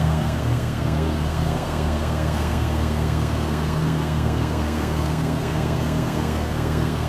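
Pontoon boat's motor running steadily under way, a low hum mixed with a steady rush of wind and water.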